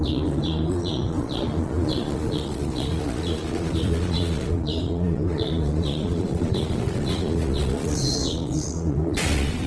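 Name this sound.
bird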